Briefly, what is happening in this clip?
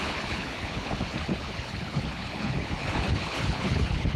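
Rough surf churning and washing against a rocky shoreline in a steady rushing hiss, with wind buffeting the microphone in low, irregular rumbles.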